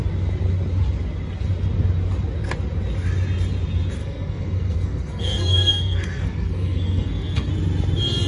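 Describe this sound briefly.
Street traffic: a steady low rumble of passing and idling cars.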